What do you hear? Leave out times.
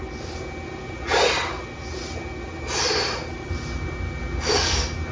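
A lifter's sharp, forceful breaths in rhythm with his barbell bench press reps.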